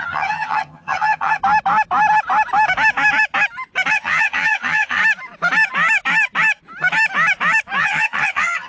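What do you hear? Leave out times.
Snow goose calls: a dense, nearly unbroken chorus of many overlapping high honks and yelps, with a few brief drop-outs.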